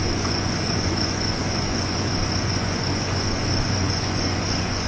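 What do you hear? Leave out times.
Steady, high-pitched insect chorus over grassland.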